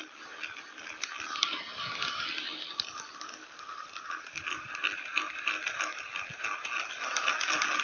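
Fishing reel being cranked steadily, a fast run of fine mechanical clicking from its gears as the jig is retrieved.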